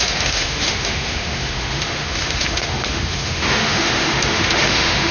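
Warehouse store background: a steady low hum with a few scattered light clicks and knocks.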